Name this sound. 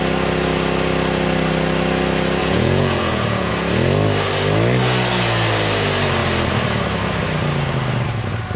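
UTV exhaust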